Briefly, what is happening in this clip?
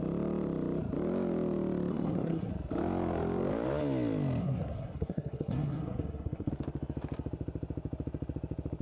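Yamaha WR250's single-cylinder four-stroke engine idling with several short throttle revs, with a few knocks and scrapes.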